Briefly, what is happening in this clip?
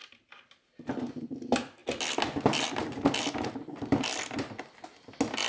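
Socket ratchet wrench clicking rapidly as it runs down the nuts that draw a carbide runner's studs up into a plastic snowmobile ski.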